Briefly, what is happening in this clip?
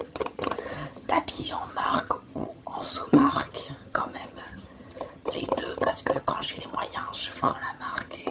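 Close whispering, broken up by many short sharp taps and handling noises as hands work a red Coca-Cola item.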